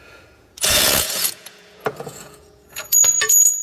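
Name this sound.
impact driver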